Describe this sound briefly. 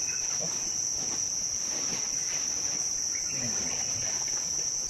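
Insects keeping up a steady, high-pitched drone in forest, with a few short bird chirps and a few faint clicks now and then.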